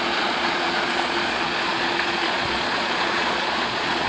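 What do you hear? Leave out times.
Steady outdoor background noise: an even rushing hiss with a faint steady hum underneath, unchanging throughout.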